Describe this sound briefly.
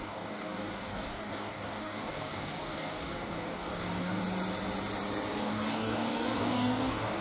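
Turboprop engines of a small twin-engine aircraft running on the ground: a steady hum and whine that slowly grows louder. Late on, the engine note climbs in pitch and the sound swells sharply.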